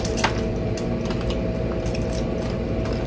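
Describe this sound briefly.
Scattered small clicks and wet squishing from people eating seafood by hand, over a faint steady hum.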